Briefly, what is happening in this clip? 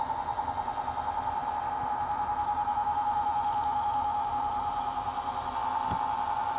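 Vintage 1950s electric toy train running on its track.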